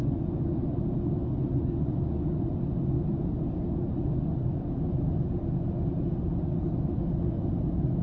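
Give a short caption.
Steady low rumble inside the cabin of a Boeing 737-700, even and unchanging throughout.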